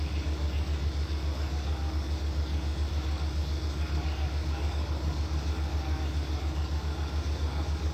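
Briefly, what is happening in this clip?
Diesel engine of a train at the platform running steadily, a deep constant hum.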